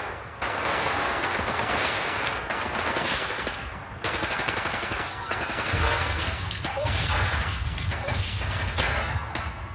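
Rapid gunfire in long, dense bursts, like automatic weapons, starting suddenly at full loudness, with a low rumble under it for several seconds past the middle.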